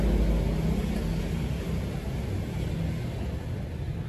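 Street traffic: a motor vehicle's engine rumbling as it passes, loudest near the start and fading slowly.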